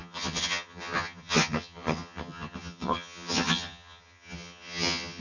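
A run of sharp clicks, clinks and knocks of gear and stones on a barnacle-covered rocky shore as fishing kit is gathered up and carried over the rocks.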